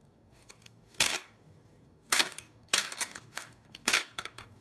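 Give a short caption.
Hammer repeatedly smashing an aluminium drink can on a concrete floor: sharp metallic blows, a few with a longer crunch.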